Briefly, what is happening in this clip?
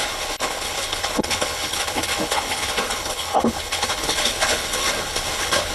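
Scattered metallic clicks and knocks as steel engine parts and pliers are handled while a 150 cc motorcycle engine's crankcase is taken apart.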